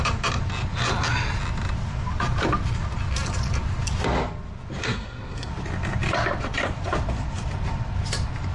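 Scattered knocks, clunks and scraping of metal parts as a 2003 Chevy Cavalier's engine mount is worked loose and pulled out of the engine bay, the loudest knock a little past the middle, over a low steady hum.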